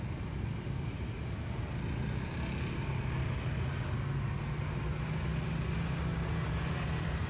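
Kawasaki Z125 small single-cylinder motorcycle engine running at low speed as the bike rides by, a steady low drone that grows louder about two and a half seconds in as it passes close.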